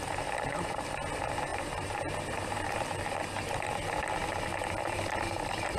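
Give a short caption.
Steady rattling road noise, dense with small clicks and knocks, from a camera mounted low on a slowly moving vehicle rolling over a concrete street.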